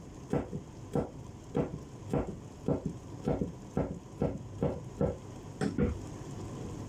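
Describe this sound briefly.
Kitchen knife chopping a green chili on a wooden cutting board.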